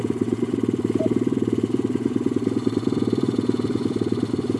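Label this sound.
pit bike engine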